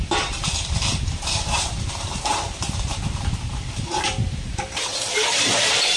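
Stainless steel bowls and plates clinking and scraping as they are scrubbed on a wet floor. About five seconds in, water from a tubewell spout starts splashing over a steel bowl being rinsed.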